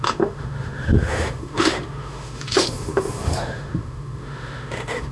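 A few sharp plastic clicks and knocks as the two halves of an electric cutoff tool's plastic housing are pried apart and handled, the loudest about half a second in.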